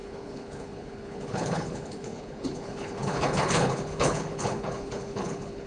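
Chrome steel tubes of a Pilates Cadillac trapeze frame sliding and scraping in the black end frame's fittings as they are pulled out. The metal scrapes and rattles in two spells, about a second in and again from about two and a half to four seconds in, with a couple of sharp knocks, over a faint steady hum.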